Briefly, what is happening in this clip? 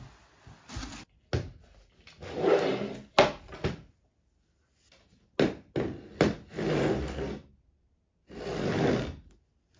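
Takeout food packaging being handled and opened: plastic crinkling and tearing, with knocks as containers are set down.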